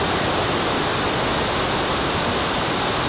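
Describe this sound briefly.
Loud, steady rushing hiss of a model jet's turbine (a JetCat) heard from a camera mounted on the airframe in flight, close behind the engine pod, mixed with wind rushing over the camera.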